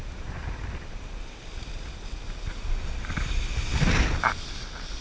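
Airflow rushing over an action camera's microphone during paragliding acro spins, with a louder surge about four seconds in and a few short rustles.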